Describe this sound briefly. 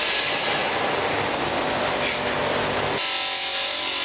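Factory machinery running: a steady whirring hiss.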